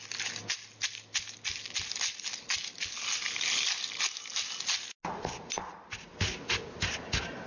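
Stone pestle pounding dried red chilies in a heavy stone mortar: a run of sharp crunching strikes, about two or three a second. After a break about four and a half seconds in, sparser knocks.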